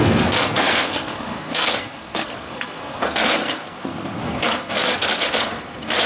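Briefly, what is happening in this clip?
Sugar beets pouring out of the back of a truck onto a pile.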